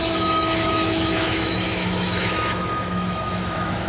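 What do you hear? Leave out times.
A CSX freight train's cars rolling past close by: a low rumble of wheels on rail with several steady high squeals from the wheels.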